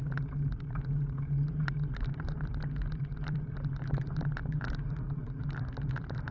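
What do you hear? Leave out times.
Bicycle riding over a rutted dirt road.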